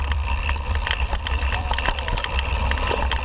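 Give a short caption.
Mountain bike riding over a rough dirt trail, heard from the moving bike: a constant wind rumble on the microphone with tyre noise on dirt and frequent rattles and knocks as the bike goes over bumps and rocks.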